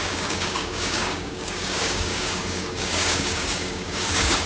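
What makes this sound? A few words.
background noise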